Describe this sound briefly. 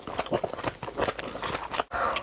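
Close-miked ASMR chewing of a big mouthful of white rice: wet mouth sounds and smacking in several short bursts.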